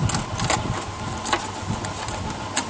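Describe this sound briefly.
Irregular clicks, knocks and rattles of wires and an aluminium end plate being handled and pushed into place on an aluminium battery box.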